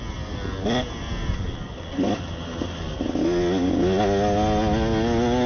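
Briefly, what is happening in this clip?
KTM motocross bike's engine heard from on board, revving hard as it accelerates, its pitch climbing again and again and dropping at each gear change or roll-off of the throttle.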